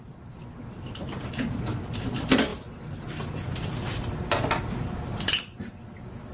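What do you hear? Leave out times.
Plastic shipping ties being snipped off a heat press's metal arm: a series of sharp snaps and clicks, about half a dozen.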